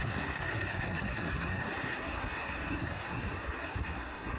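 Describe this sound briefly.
Steady low hum of a train's engine idling at a station platform.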